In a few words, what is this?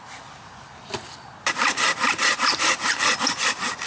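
hand saw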